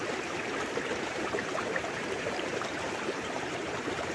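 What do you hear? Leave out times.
A shallow river babbling over a stony bed, a steady, unbroken rush of water.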